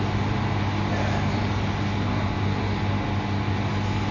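A steady low hum under a constant background rush, unchanging throughout.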